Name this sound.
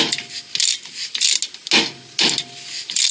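ratchet wrench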